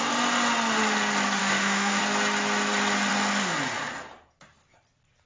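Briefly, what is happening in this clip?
Electric mixer grinder with a steel jar, grinding green chutney.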